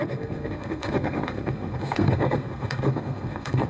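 Pen writing on paper: faint, irregular scratches and light ticks.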